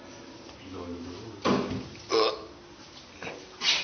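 Two short, loud vocal sounds from a person, a little under a second apart near the middle, while a key unlocks an apartment front door and the door is opened.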